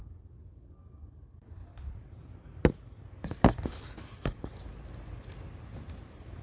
Soundscapes > Nature
Thunderstorm From Indoors
thunderstorm, from indoors, near a window.